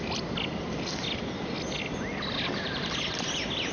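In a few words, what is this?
forest ambience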